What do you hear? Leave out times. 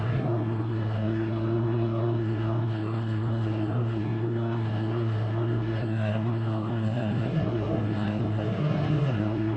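Turbine engine of an unlimited hydroplane running at racing speed, heard from onboard, a loud steady tone with several pitches stacked together.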